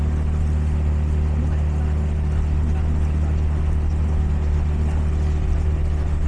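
Parsun 20 hp four-stroke outboard motor running steadily under way, a constant low hum with the rush of water along the inflatable boat's hull.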